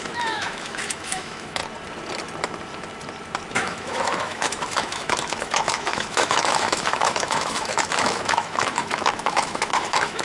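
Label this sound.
horse hooves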